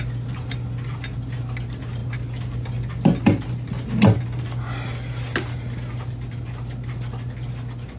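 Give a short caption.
Howard Miller 613-303 wall/mantle clock's pendulum movement ticking steadily over a steady low hum.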